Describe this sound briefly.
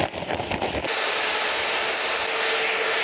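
A paper sack of concrete mix being torn open with a few sharp rips and rustles.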